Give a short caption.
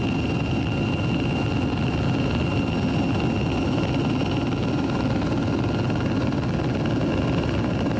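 German Army CH-53G heavy transport helicopter's rotors and turbine engines running steadily.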